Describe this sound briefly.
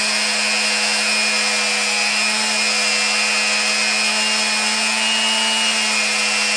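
A VEVOR magnetic drill's motor running at a steady speed, a constant hum with a higher whine over it, as a center drill is fed into the cast-iron mill table.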